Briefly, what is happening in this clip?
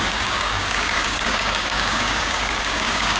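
HO-scale E5 series Shinkansen model train running along KATO Unitrack viaduct track: a steady rolling hiss of wheels on rails.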